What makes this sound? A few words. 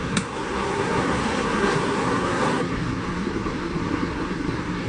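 welder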